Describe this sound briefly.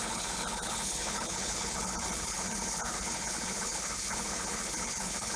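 A half-inch four-flute cobalt roughing end mill slotting metal on a milling machine, running steadily at about 30 thou depth of cut over the hiss of spray mist coolant.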